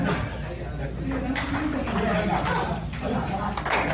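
Table tennis ball clicking off paddles and the table, with a sharp click a little over a second in and another just before the end as a rally gets going, over people talking in the background.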